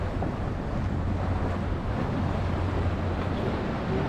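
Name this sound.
sailboat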